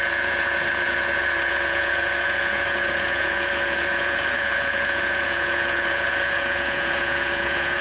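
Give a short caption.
Paramotor engine and propeller running steadily in flight, a constant drone.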